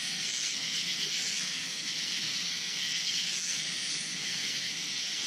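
Steady high hiss of a night insect chorus, with a few soft swells in pitch and level.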